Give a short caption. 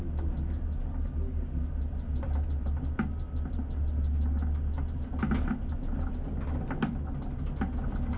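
Coupled pair of ČKD Tatra T6A5 trams running along the track, heard from the driver's cab: a steady low rumble with irregular clicks and knocks from the wheels on the rails, and a faint whine that comes and goes.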